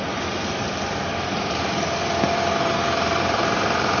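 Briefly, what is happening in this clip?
Steady mechanical drone of engines and plant, with a faint steady whine in it, slowly getting louder.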